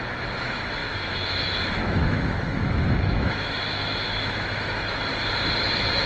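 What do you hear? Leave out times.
Wind rushing over the microphone while riding a 2018 Honda Grom, with the bike's running engine and road noise underneath. Three heavier gusts buffet the microphone.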